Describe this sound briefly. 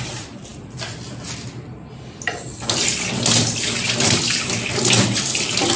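Tap water running into a stainless steel kitchen sink as dishes are rinsed by hand.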